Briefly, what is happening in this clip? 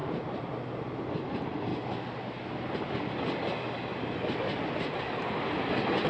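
Two Indian express trains passing on parallel tracks, hauled by a WDP4D diesel and a WAP-4 electric locomotive.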